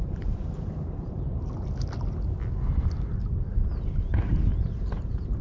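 Water lapping and sloshing with a steady low rumble, scattered small clicks, one sharp click about four seconds in and a brief hiss near the end.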